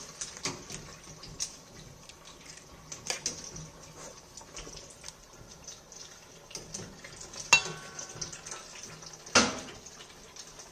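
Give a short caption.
A few light knocks.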